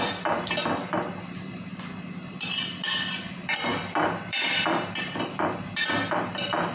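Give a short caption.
Metal fork and spoon scraping and clinking against a ceramic plate as the last of the rice is gathered up.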